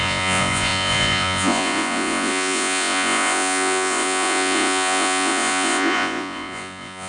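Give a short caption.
Southern Railway 4501, a 2-8-2 steam locomotive, blowing its chime whistle in the grade-crossing pattern as it approaches: long, long, short, long. The last long blast ends just before the engine reaches the crossing, over the steady ringing of the crossing signal's bell and the noise of the oncoming train.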